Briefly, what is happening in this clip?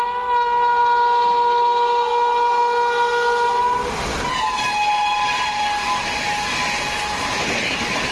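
Vande Bharat Express electric trainset sounding its horn in one long continuous blast as it approaches at speed.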